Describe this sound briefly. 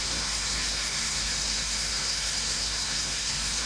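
A steady, even hiss that runs on without a break, strongest in the upper range.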